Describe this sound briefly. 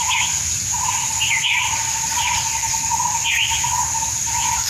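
Outdoor insect and bird ambience.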